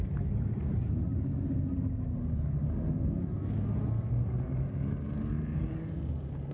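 Steady low rumble of car engines running, with faint voices in the background.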